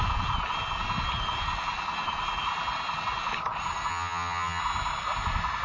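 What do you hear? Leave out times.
RC CAT 906 wheel loader's hydraulic pump whining steadily while it works its hydraulic attachment.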